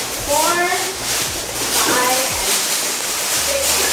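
Indistinct speech: voices talking nearby, with no other sound standing out.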